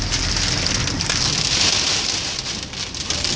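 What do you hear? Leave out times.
Torrential rain hammering on a car's roof and windscreen, heard from inside the car as a loud, unbroken hiss.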